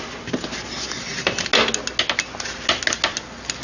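Irregular small clicks and light knocks from a white plastic stick blender being handled and its switch pressed, with no motor starting: the blender is dead.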